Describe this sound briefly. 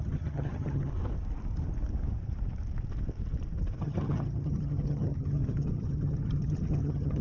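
Wind buffeting a handlebar-mounted camera's microphone as a mountain bike rolls fast down a dirt trail, over a deep steady rumble of tyres on the ground. Small clicks and rattles from the bike over rough ground run through it.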